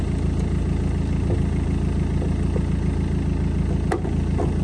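BMW 320Cd's four-cylinder diesel engine idling steadily, with a sharp knock about four seconds in.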